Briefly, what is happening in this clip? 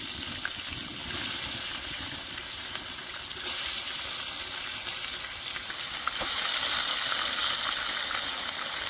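Fish frying in hot oil in a pan: a steady sizzle with scattered small pops, swelling louder a couple of times.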